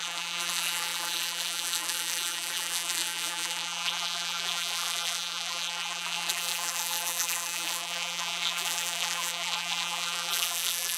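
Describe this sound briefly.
Angle grinder with a flap disc grinding rust off an old ball peen hammer head held in a vise, running steadily at a constant pitch.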